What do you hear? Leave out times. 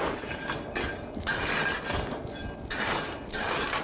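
Blacksmith's hammer striking iron on the anvil: a series of irregular, clinking blows, several with a short metallic ring.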